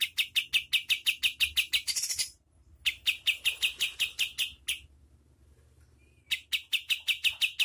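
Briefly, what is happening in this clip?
Kapas tembak bulbul giving its rapid 'tembakan' (shooting) call.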